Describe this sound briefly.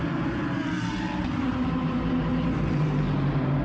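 Endurance race cars of the Asian Le Mans Series going past at racing speed on the main straight.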